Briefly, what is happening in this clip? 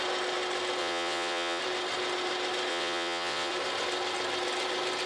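Milling machine running.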